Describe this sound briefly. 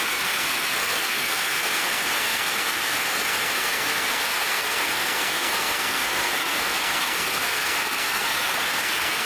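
Diamond core drill boring through a wall, with a vacuum cleaner drawing off the dust at the bit.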